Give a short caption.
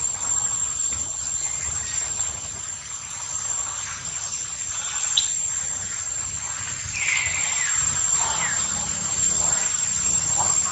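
Steady high-pitched insect drone.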